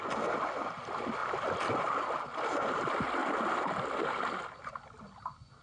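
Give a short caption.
Shallow pond water splashing as bamboo polo fish traps are plunged down and people wade through it.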